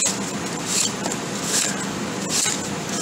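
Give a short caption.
Magic: The Gathering trading cards being flicked one by one through the hand as a booster pack is looked through.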